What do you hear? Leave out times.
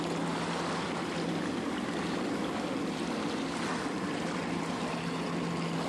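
Shoreline ambience: small waves lapping on a sandy beach under an even noise of wind and water.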